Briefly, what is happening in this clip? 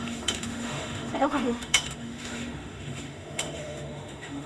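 Metal spoon clinking and scraping against a plate during a meal, a handful of sharp clinks at irregular intervals.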